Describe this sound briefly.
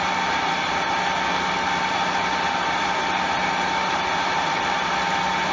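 Vertical milling machine running steadily, with a constant whine and a lower hum, as its cutter is fed across the glued-on Rulon wear layer of a Myford lathe saddle to flatten it before scraping.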